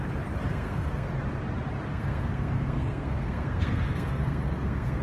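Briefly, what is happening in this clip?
Steady low rumble of road traffic, with a vehicle engine running nearby.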